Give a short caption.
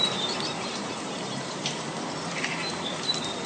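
A small bird calling in several quick runs of short, high, evenly spaced notes. Behind it is a steady hiss of rain that swells and fades a few times.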